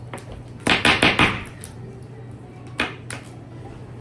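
A quick run of sharp knocks about a second in, then two more around three seconds in, over a faint steady hum.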